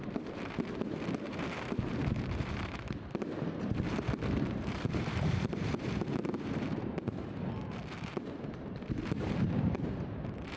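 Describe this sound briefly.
Aerial fireworks display: a continuous barrage of overlapping shell bursts and bangs, with no pause.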